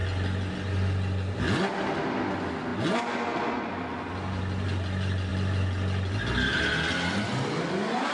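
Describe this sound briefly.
Sports car engine revving over a steady low drone.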